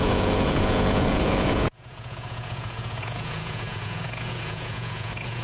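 Motorcycle engine running steadily at cruising speed with heavy wind and road rush, heard from the rider's seat. About two seconds in it cuts off abruptly, leaving a quieter steady low hum.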